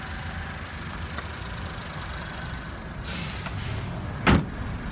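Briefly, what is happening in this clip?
Mitsubishi Minicab kei truck's small 660 cc three-cylinder engine idling steadily.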